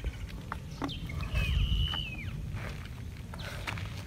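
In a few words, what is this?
bird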